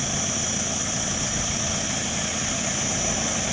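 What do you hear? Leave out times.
Minivan's engine idling steadily, with a constant high-pitched hiss over it.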